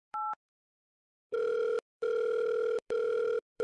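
Telephone keypad tones as a number is dialled, two short two-pitch beeps, then a silence of about a second. Then a loud, steady ringback tone starts, broken by three brief gaps, as the call rings out.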